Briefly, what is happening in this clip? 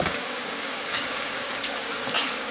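Honeybees buzzing steadily in a low, many-toned drone.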